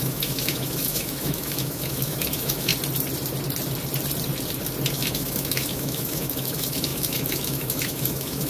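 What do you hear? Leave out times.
Steady rain falling on wet brick paving, with drops splashing into a thin film of standing water and many small sharp drop ticks.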